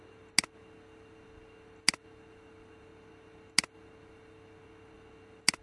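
Four sharp computer mouse clicks, a second and a half to two seconds apart, over a faint steady hum.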